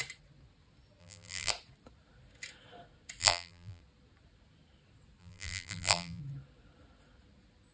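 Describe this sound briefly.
Small scissors snipping off bits of crocheted lace trim.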